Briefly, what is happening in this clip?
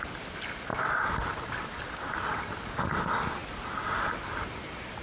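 Daiwa Certate spinning reel being cranked on a retrieve.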